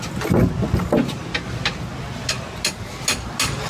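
Handling noise from a handheld phone: irregular light clicks and knocks, with a duller thump about half a second in.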